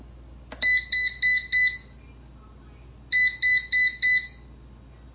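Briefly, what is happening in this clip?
eufy RoboVac 11S robot vacuum beeping an alert, its red indicator light lit.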